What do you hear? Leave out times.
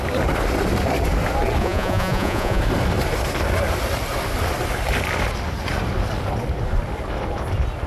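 Boat underway at sea: steady rushing wind on the microphone and water washing along the hull, over a low rumble, with faint chatter of passengers.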